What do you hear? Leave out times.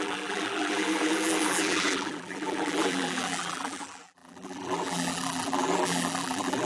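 Turbocharged VW Beetle drag car's 400 hp flat-four accelerating hard, its pitch climbing and dropping repeatedly as it goes up through the gears.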